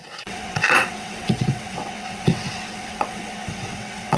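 Kitchen knife cutting through raw potato and knocking on a wooden cutting board: a few separate knocks at uneven spacing, the loudest about a second in and a quick pair near the end.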